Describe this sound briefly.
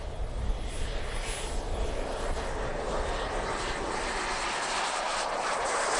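Turbine of a large RC L-39 Albatros model jet whining high as it spools up on the takeoff roll.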